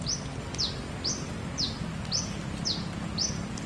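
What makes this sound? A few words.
bird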